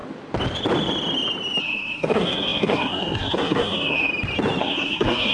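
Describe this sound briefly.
Fireworks finale: a dense, unbroken barrage of aerial shells bursting in rapid succession.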